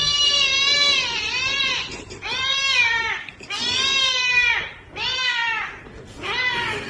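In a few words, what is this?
cat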